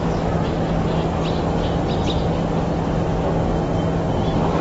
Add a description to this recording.
Recorded from my room window. Living approx. 15 meters from railroad tracks, I get greeted everyday by subway trains and shinkansens. Recorded with Zoom H2n